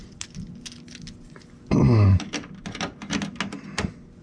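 A man clears his throat once, about two seconds in, amid scattered small clicks and taps of small parts being handled.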